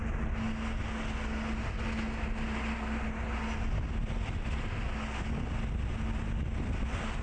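Truck laden with sand driving at steady speed, heard from inside the cab: a steady engine hum over low rumble and road noise, with some wind noise.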